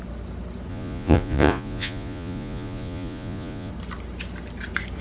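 Handling noises in a small quiet room: two sharp knocks in quick succession a little over a second in, then a lighter click and a few faint ticks, as someone moves about with a phone in hand.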